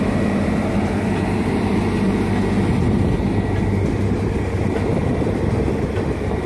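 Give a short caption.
XCMG rotary drilling rig running while boring a bridge pile hole. Its engine and hydraulic drive give a steady, loud drone with a low hum and a thin high whine.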